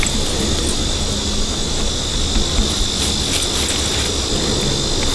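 Steady, high-pitched insect chorus, a continuous trill that holds one pitch without a break, over a low rumble.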